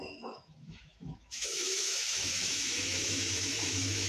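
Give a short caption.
A small bin knocks against a bathroom sink a few times.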